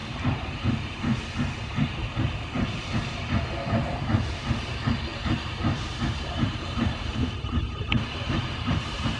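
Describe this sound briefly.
Hunslet Austerity 0-6-0 saddle tank steam locomotive working a train, its exhaust beating in a steady rhythm with a hiss of steam.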